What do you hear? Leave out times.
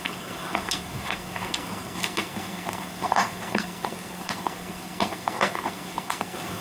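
Scattered light clicks and taps of a packed, one-piece injection-moulded plastic bike tool pouch being handled and pressed closed.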